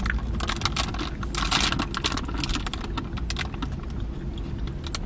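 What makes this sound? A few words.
paper napkin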